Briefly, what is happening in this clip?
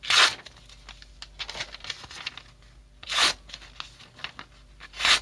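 A freshly sharpened AKM bayonet blade slicing through sheets of paper held in the air.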